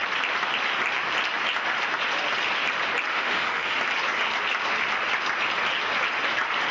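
Audience applauding steadily in a large hall: dense, sustained clapping at the close of a talk.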